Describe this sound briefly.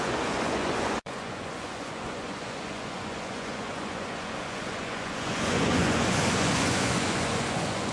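Floodwater rushing across a street, a steady noise of moving water.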